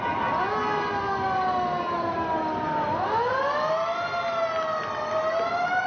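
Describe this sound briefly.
A siren wailing in slow sweeps.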